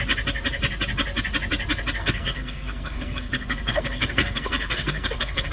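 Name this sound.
dog panting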